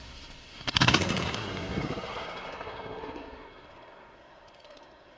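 A single shotgun shot about half a second in, its report fading away over the next two to three seconds.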